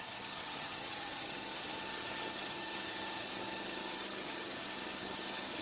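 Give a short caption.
Water-cooled diamond blade of a stone bridge saw cutting through a stone slab: a steady, loud grinding hiss over a constant hum.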